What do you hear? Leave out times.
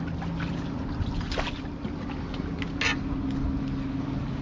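A steady low engine drone.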